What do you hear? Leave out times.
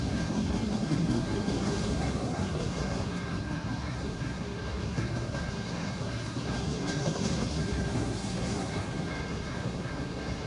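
Covered hopper cars of a freight train rolling past close by, steel wheels running over the rails in a continuous loud rumble, with a steady high-pitched ringing underneath.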